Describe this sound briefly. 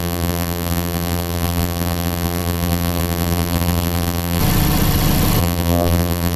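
2014 Mazda CX-5's 2.5-litre four-cylinder engine idling steadily, running much better after work on a cylinder 2 misfire.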